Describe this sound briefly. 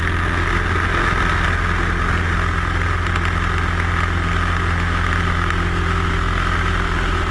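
Light aerobatic airplane's piston engine and propeller droning steadily from inside the cockpit during aerobatic flight.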